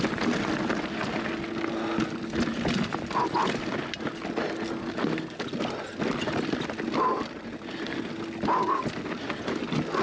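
Polygon Siskiu T8 full-suspension mountain bike rolling down a dry, rocky dirt trail: tyres crunching over loose dirt and stones, with frequent knocks and rattles from the bike over the bumps. A steady buzz comes and goes in the first half.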